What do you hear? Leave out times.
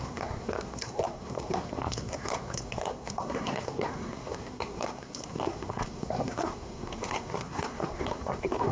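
Close-miked biting and chewing of glossy-coated wild raspberries on a skewer.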